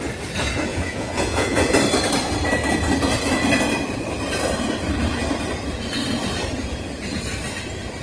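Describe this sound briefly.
Freight cars of a long train rolling past: steel wheels clattering over the rail joints over a steady rumble.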